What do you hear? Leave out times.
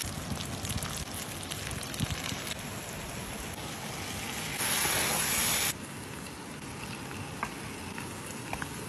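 Salmon steaks sizzling on a hot stone slab over embers: a loud, high hiss that starts and stops abruptly several times.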